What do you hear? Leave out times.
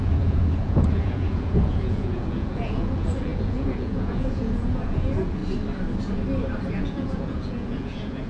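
Running noise inside a Badner Bahn light-rail car on street track.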